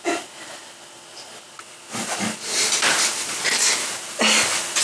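Stifled laughter: a run of breathy puffs of breath beginning about two seconds in, after a single short puff near the start.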